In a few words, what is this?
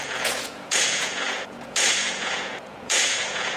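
soundtrack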